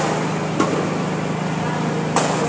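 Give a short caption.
Badminton rackets striking a shuttlecock in a rally.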